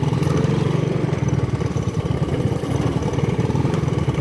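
Small single-cylinder engines running at low speed: a Honda Big Red three-wheeler under the rider, with a go-kart's engine alongside. A steady, even throb with no revving.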